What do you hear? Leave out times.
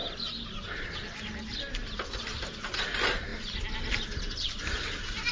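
A farm animal bleating.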